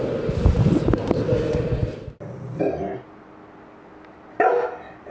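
A steady hum over noise cuts off suddenly about two seconds in. A dog then gives a short bark about two and a half seconds in, another sharp bark about four and a half seconds in, and a longer whining call that bends up and down near the end.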